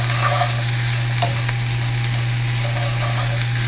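Vegetables, corn and black beans sizzling in a nonstick skillet while being stirred, with a few soft scrapes of the utensil in the pan. A steady low hum runs underneath.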